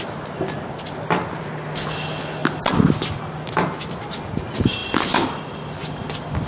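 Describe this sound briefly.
Tennis balls being hit with a racket and bouncing on a hard court.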